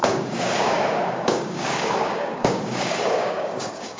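Three rifle shots about a second and a quarter apart, each followed by a long echoing tail.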